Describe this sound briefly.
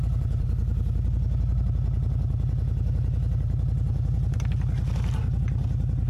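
CFMOTO ZFORCE 950 HO Sport side-by-side's engine running steadily as it drives.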